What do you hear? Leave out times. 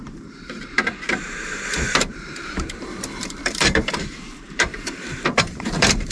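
Irregular clicks, knocks and light scraping of hands working small parts loose at an old car's steering column and dash, with brittle plastic pieces cracking and snapping.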